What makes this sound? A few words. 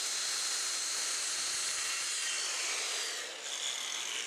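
circular saw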